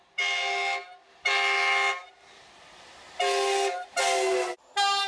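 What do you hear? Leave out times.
Two-tone train horns sounded again and again: a rapid run of short blasts, many stepping between a high and a low note, from several trains in turn.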